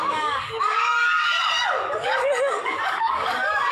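A group of women laughing and calling out over one another, with one loud, high-pitched cry of laughter about a second in.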